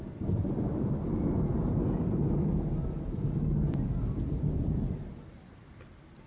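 A long, low roll of thunder that swells about half a second in, rumbles for about five seconds and fades away, with the faint hiss of rain beneath it.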